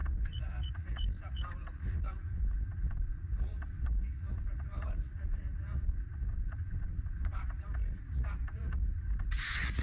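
Treadmill running under a jogger: a steady low belt-and-motor rumble with footfalls striking the deck in an even rhythm of about three a second. Near the end, a loud rustling, knocking handling noise as the camera is picked up and moved.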